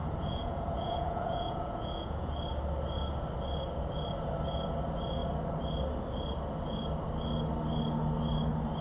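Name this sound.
cricket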